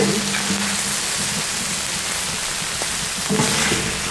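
Seafood (scallops, prawns and monkfish) sizzling steadily in butter on a hot steel fire plate.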